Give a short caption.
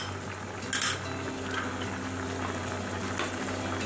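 Sugar syrup with khoa boiling in a pan, a steady bubbling, with a few sharp taps of a spoon against the pan.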